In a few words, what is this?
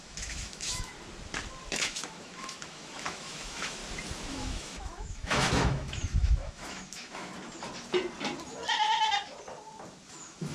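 goat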